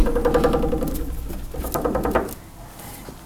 Sound effects > Other mechanisms, engines, machines
Handsaw Beam Plank Vibration Metal Foley 14
twang, metal